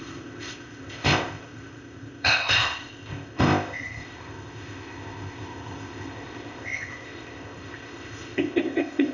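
A microwave oven being loaded and started: the door clicks and knocks, then shuts with a loud bang. A short beep follows, and the oven runs with a faint steady hum, with a second short beep a few seconds later. It is softening butter.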